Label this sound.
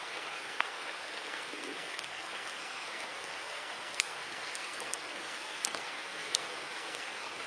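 campfire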